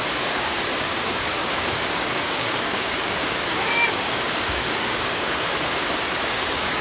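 Waterfall: water pouring down over rocks close by, a steady, even rush.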